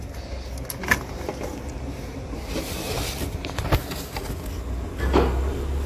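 Hand work under a car's engine: a few light knocks and metallic clicks over a low rumble of handling noise.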